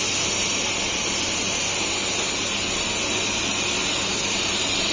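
Steady hiss of a wok of stick noodles simmering in water over a lit gas burner.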